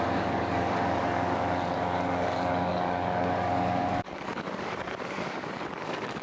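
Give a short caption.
Cars driving at speed.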